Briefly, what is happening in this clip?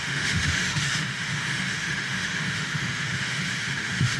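Turntable noise: a vinyl picture disc playing under the stylus, amplified into a steady, dense wash of noise with an irregular low rumble underneath.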